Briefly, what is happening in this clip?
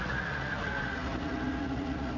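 Rotax 125cc two-stroke kart engine at race speed, its pitch climbing slowly and dipping again as the kart accelerates and slows through the corners.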